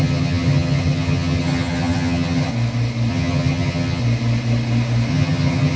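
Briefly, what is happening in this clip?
Steady low mechanical hum with an even, rapid throb, like a motor or appliance running.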